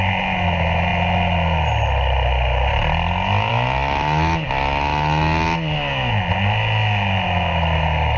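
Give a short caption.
Yamaha YZ450F's single-cylinder four-stroke engine at race pace, heard from a camera mounted on the bike. The revs climb and fall over and over, with several sudden drops as the throttle is closed or a gear is changed.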